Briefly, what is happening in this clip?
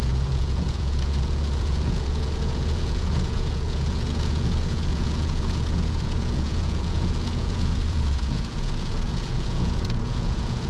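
Ford Focus 1.6 four-cylinder petrol engine running under way, with tyre and road noise, heard from inside the car as a steady low drone.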